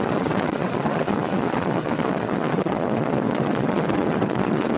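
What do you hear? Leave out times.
Brasier Brooklands record-breaking car's engine running at speed, heard from on board under heavy wind rush across the microphone.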